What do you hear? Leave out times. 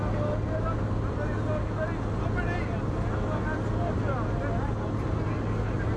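Cabin noise of a skydiving plane: a steady engine drone with rushing wind.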